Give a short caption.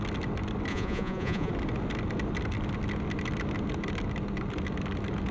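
Motorcycle cruising steadily on a rain-soaked road: a steady engine hum under a loud, even rush of wind, rain and wet-tyre hiss.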